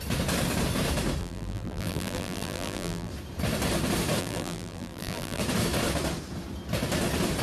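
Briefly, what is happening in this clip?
Freight cars rolling past close by: steel wheels clattering over the rail joints.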